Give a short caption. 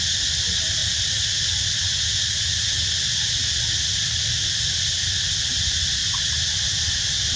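Steady, high-pitched chorus of insects buzzing without a break, with a few faint clicks.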